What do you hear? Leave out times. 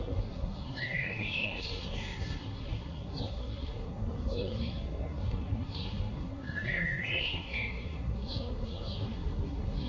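Birds chirping.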